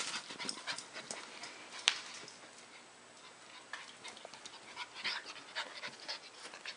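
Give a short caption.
Border Collie puppy panting in irregular bursts of breathy noise while it plays.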